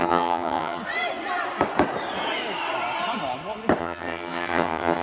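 Fireworks going off: several sharp bangs at irregular intervals, with children's voices and shouts around them.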